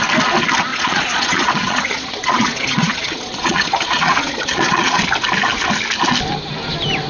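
Water running and splashing, stopping shortly before the end.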